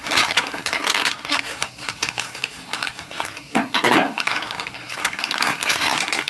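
Plastic food packaging crinkling and rustling as gloved hands handle a sweet and sour pork meal-kit bag, with the loudest crackles about four seconds in.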